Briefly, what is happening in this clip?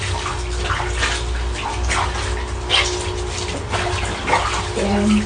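Wet underwear being hand-scrubbed and wrung in a plastic basin of soapy water: irregular sloshing and splashing.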